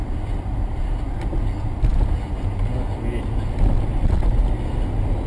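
A vehicle's steady low rumble and road noise while driving.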